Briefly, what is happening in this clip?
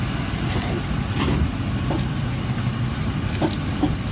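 A 5.7-litre V8 police Dodge Charger running, with a series of irregular clacks from the front end as the car rolls and brakes. The owner suspects a steering knuckle or wheel bearing.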